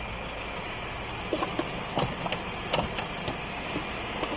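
GAZelle NN truck engine idling steadily, heard inside the cab. From about one and a half seconds in, a string of light clicks and plastic knocks as the owner's manual and papers are put into the glove box.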